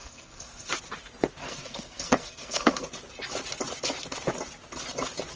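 Gloved hands tossing raw sweet potato sticks coated in olive oil in a stainless steel bowl: irregular clicks and knocks of the sticks against each other and the bowl.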